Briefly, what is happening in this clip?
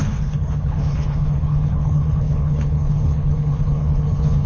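A 2004 GMC Savana 3500's 6.0-litre V8 idles steadily.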